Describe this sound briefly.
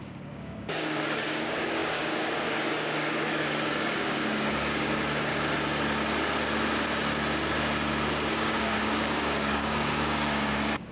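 Unimog expedition truck's diesel engine running steadily at low speed through a creek crossing.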